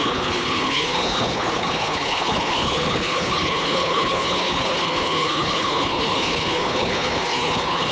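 Octocopter's electric motors and propellers running with a steady whine of several pitches that drift up and down together as the motor speeds change.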